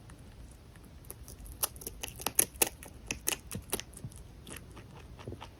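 Rabbit crunching and chewing a dried tangerine chip: a quick run of faint crisp clicks, thickest in the middle.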